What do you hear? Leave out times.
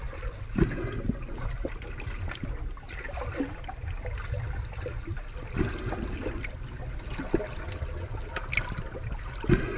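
Underwater water noise picked up by a submerged camera: a steady low rumble of moving water.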